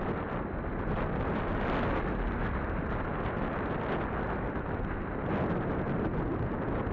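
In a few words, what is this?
wind noise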